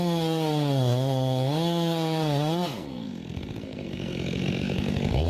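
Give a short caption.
Two-stroke Stihl chainsaw cutting the face notch into a spruce trunk, its engine running at high revs under load.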